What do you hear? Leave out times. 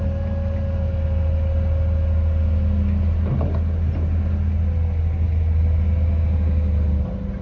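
Heavy earthmoving machine's diesel engine running steadily as a low rumble.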